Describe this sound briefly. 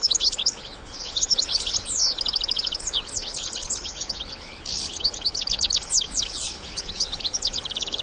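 European goldfinches, adults and fledglings, twittering in fast runs of high chirps.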